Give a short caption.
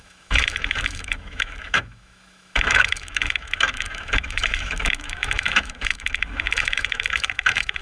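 A Traxxas RC car driving through snow, heard from a camera mounted on it: motor and drivetrain whine in stop-start bursts of throttle, with the tires churning snow and the chassis knocking and rattling over bumps.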